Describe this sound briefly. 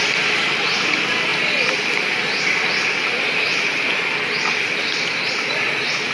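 Insects droning steadily outdoors.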